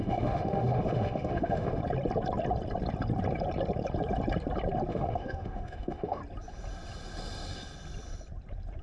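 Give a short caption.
Scuba diver breathing through an open-circuit regulator underwater: a short hiss from the regulator on each inhale.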